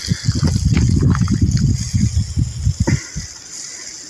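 Footsteps crunching on dry gravel and twigs, with rustling as the phone is carried, for about three seconds, then stopping.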